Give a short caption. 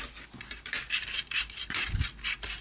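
Plastic DVD case being handled and opened: scattered clicks and rubbing of hard plastic, with fingers on the disc in the case.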